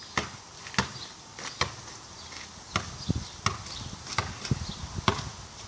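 Basketball being dribbled, a run of sharp bounces about once or twice a second that come faster and heavier about halfway through.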